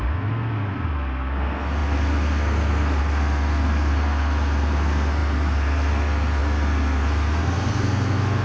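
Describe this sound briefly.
Supercharged Hemi V8 of a Dodge Challenger drag car running near the starting line.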